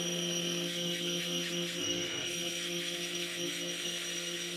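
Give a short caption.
Rock&Rocker electric pressure washer running under load, a steady whine from its motor and pump with water jetting from a 25-degree nozzle into a plastic bucket.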